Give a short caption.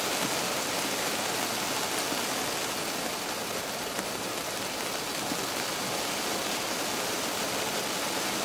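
Steady rain on a car, heard from inside the cabin: a dense, even hiss that slowly grows louder, with a few single sharper ticks.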